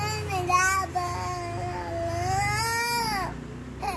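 A young girl singing in long, drawn-out high notes; her voice climbs and then falls away, stopping about three and a half seconds in.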